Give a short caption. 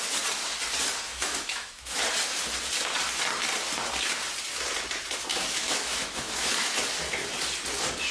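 Bubble wrap and plastic film crinkling and rustling as they are handled and pulled off by hand, a dense run of crackles broken by a few short pauses.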